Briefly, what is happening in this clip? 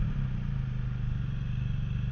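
Motorcycle engine running steadily at low revs as the bike rolls slowly, a constant low drone.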